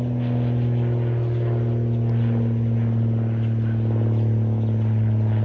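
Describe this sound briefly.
Large multi-engine piston propeller aircraft flying overhead: a deep, steady drone of its engines, the pitch sinking slowly as it draws away.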